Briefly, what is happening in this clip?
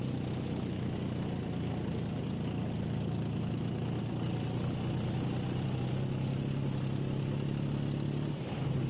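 John Deere tractor's diesel engine running steadily under load as the tractor ploughs through deep water, with the rushing splash of its bow wave over the engine.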